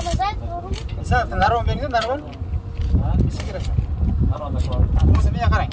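Men talking, over a steady low rumble of wind on the microphone.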